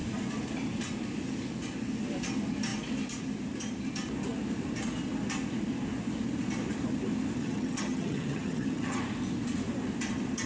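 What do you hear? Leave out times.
Metal spatula scraping and clanking on a large round flat-top griddle as vegetables are stir-fried: many sharp knocks and scrapes at an uneven pace over a steady low background roar.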